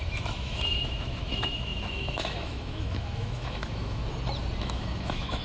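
A cricket ball struck hard in the nets: a single sharp crack about two and a half seconds in, over a steady low outdoor rumble.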